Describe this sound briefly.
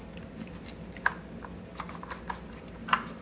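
Plastic dog treat-puzzle toy clicking and clacking irregularly as a Scottish terrier noses its hinged lids and bone-shaped sliders.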